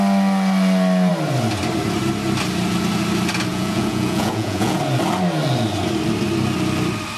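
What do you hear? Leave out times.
Turbocharged Suzuki Hayabusa inline-four drag bike engine revved on a dyno.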